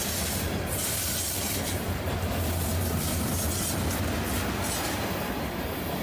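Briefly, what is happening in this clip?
Freight train of tank cars rolling past close by on a curve: a steady rumble and rattle of wheels over the rails, with high wheel squeal from the curve coming and going.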